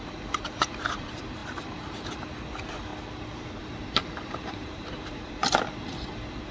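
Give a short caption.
Cardboard box being handled and folded: scattered light rustles, creases and taps of the card.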